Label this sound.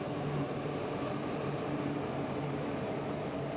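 train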